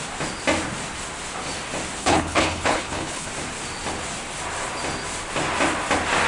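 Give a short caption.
A whiteboard duster being wiped across a whiteboard: soft rubbing with a few short knocks of the duster on the board.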